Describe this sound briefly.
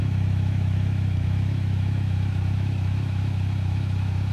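2018 Kawasaki Z900's inline-four engine running through an M4 carbon-fibre slip-on exhaust. It idles steadily.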